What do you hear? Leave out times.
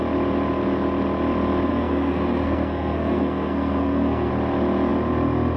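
Suzuki 2.5 HP four-stroke outboard motor, a small single-cylinder engine, running steadily at full throttle and pushing a small boat at top speed.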